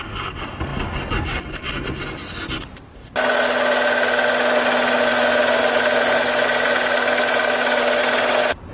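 Hand sawing and rasping on wood for about three seconds, then a small vertical belt sander runs steadily for about five seconds, starting and cutting off abruptly, as a piece is held to the sanding belt.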